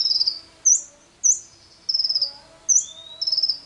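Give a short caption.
Birds chirping.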